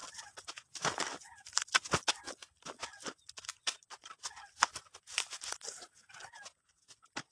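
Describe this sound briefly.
Soil being shovelled over the burning opening of an earth-covered charcoal mound: rapid, irregular scraping and crunching of the tool in dirt, with crackling from the fire, as the kiln is sealed to smother the flame.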